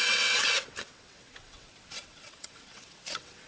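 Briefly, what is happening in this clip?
Cordless drill whining in bursts while fixing a pipe clip to a stone wall: a few shorter, quieter runs.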